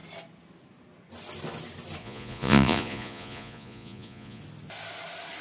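Cloudy rice-wash water poured from a steel vessel into a stainless-steel sink, with a louder splash about halfway through. About four and a half seconds in, the sound turns to a brighter hiss as the tap runs water into the vessel for the next rinse.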